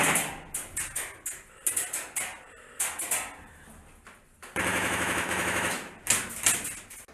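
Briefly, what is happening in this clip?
Airsoft rifles firing.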